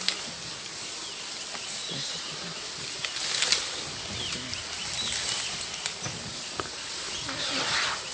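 Elephants feeding in bush: occasional snaps and rustles of plants being pulled, over a faint steady high insect hum and a few short bird calls.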